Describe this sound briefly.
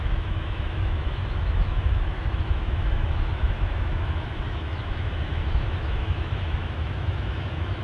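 Jet airliner engines running as a steady rumble.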